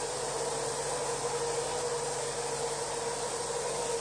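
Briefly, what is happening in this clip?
Pneumatic insulation-spraying (flocage) machine blowing fibrous material out through a hose.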